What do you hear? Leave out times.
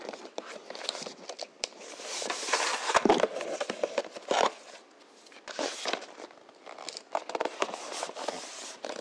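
Rustling and crinkling of a cardboard test-kit box and its paper shipping envelope being handled, folded and sealed by hand, with a few sharp clicks and taps.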